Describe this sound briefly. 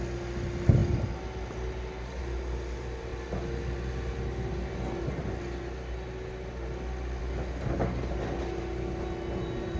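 Liebherr 936 crawler excavator running steadily with a constant hum and low rumble as it swings and lowers its boom.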